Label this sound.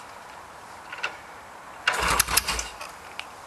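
motorcycle engine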